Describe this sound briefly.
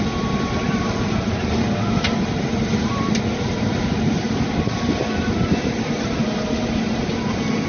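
John Deere S670 combine harvester running under load while harvesting soybeans, heard from inside the cab.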